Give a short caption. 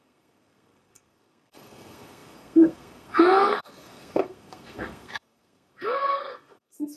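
A woman's voice.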